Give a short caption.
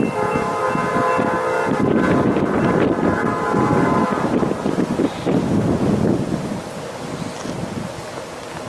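A diesel locomotive's multi-chime air horn, from an approaching Norfolk Southern EMD SD40-2, blowing for a road crossing.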